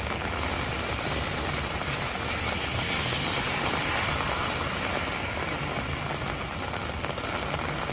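Steady rain with traffic running on a wet street. A car's tyres swish on the wet road as it passes, the sound swelling about three and a half seconds in.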